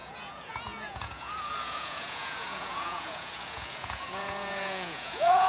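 Fireworks going off with a continuous crackling hiss, under voices shouting and whooping. Near the end a man gives a long whoop that falls in pitch.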